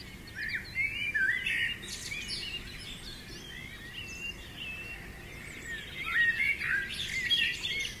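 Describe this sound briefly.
Small garden birds chirping and singing.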